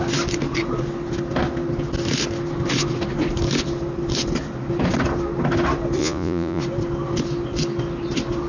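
Chef's knife chopping spring onions and leafy herbs on a wooden chopping block. About twenty uneven knocks of the blade on the wood come at an irregular pace, over a steady hum.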